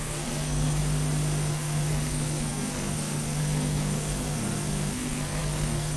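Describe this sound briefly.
Steady low electrical hum with hiss over the tape's title cards.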